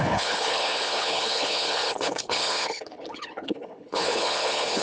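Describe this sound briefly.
Handheld gas torch on a yellow fuel cylinder burning with a steady, loud hiss as its flame heats a pipe fitting at the water valve. The hiss cuts off and returns a few times.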